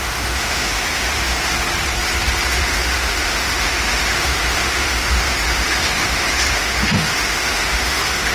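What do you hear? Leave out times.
Light rain falling steadily.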